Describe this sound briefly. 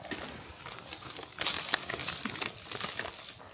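Clear plastic bag crinkling and rustling in gloved hands, with light knocks and clicks, as a Sherman live trap is tipped into it to shake out a captured striped field mouse.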